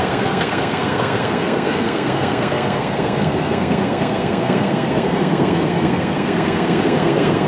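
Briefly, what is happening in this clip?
A freight train of enclosed car-carrier wagons rolling past, a steady rumble of wheels with clicks over the rail joints. It fades gradually as the tail of the train goes by.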